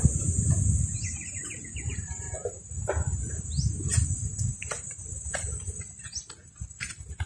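Small birds chirping in short calls, including a quick run of chirps about one and a half seconds in, over a steady high-pitched insect drone. Low wind rumble on the microphone dies down about halfway through, and a few sharp clicks follow.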